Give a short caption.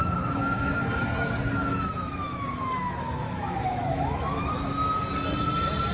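Emergency vehicle siren sounding a slow wail: the pitch snaps up quickly.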